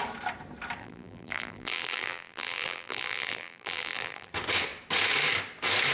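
A few clicks of almonds dropping into an electric mini chopper. Then, about one and a half seconds in, the chopper runs in short pulses, about six bursts of whirring and clatter, as its blade breaks the toasted almonds into coarse pieces.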